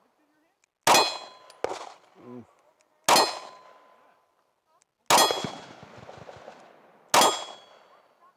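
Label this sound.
pistol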